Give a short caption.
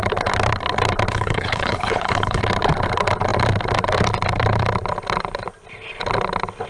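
Riding noise from a bicycle: tyres rolling over a rough surface, with constant rattles and knocks from the bike and the camera mount.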